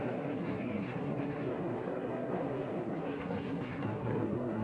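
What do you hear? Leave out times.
Battle sound of artillery fire and explosions: a continuous, dense din at a steady level, with no single blast standing out.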